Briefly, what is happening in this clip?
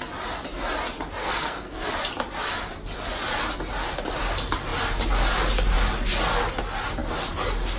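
Mop head scrubbing back and forth over a hard floor in quick, repeated rubbing strokes.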